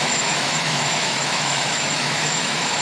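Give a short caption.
Aircraft turbine engines running at a steady idle: a continuous roar with a thin, steady high whine over it.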